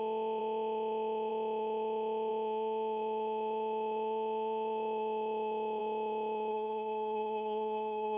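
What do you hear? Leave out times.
A loud human scream held on one steady pitch without a break.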